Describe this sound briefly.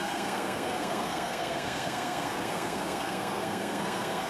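Electric commuter train passing along the next track at the platform with steady rail and wheel running noise.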